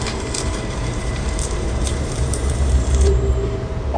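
Stick (MMA) welding arc from a mini welder burning a 2.5 mm electrode at about 150 A, a steady crackle and sizzle that cuts off abruptly about three seconds in as the arc is broken at the end of the bead.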